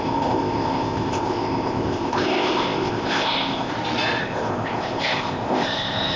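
Steady drone of factory machinery with a faint constant tone, broken by louder bursts of noise about two and a half seconds in and again near the end.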